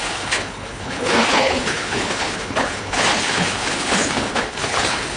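Rustling and scraping of a large roll of old carpet being rolled up along the floor, coming in several swells of about a second each.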